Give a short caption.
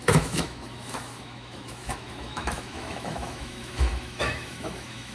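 Rottweiler tearing and chewing a cardboard box: irregular rips and crunches of cardboard, with a dull thump late on.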